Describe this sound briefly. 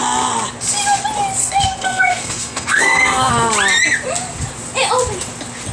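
Children's voices talking and calling out.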